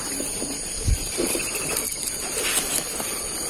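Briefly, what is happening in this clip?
Junglefowl crowing.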